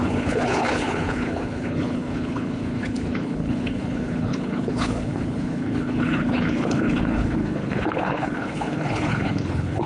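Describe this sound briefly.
A motorboat engine drones steadily, its pitch stepping a few times, with water washing and scattered small clicks over it.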